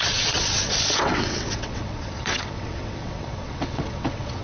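Paper rustling as a red paper envelope is opened and a printed card slid out of it, busiest in the first second and a half, with one short sharp crackle about two and a half seconds in.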